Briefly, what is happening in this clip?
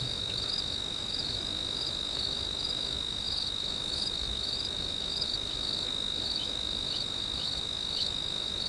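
Chorus of field insects in grassland: a steady high trill under fast, rhythmic chirping.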